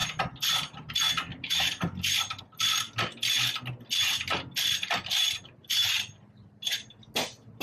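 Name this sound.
ratchet wrench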